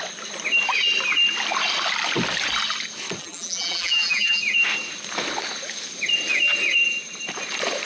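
A small bird singing a short phrase of three or four quick falling notes, three times over, against low outdoor background noise with a few soft knocks.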